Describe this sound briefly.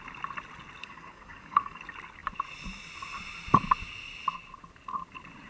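Scuba diver breathing through a regulator underwater.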